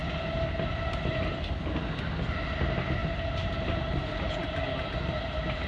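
Keihin-Tohoku line electric commuter train running at steady speed, heard from inside the driver's cab: a steady rumble of wheels on rail with a constant whine held at one pitch and a few faint clicks.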